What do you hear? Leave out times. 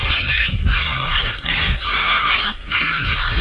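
A flock of white domestic geese honking loudly.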